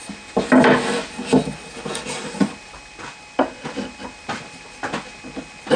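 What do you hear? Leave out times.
Wooden rails being handled on a threaded-rod planer jig.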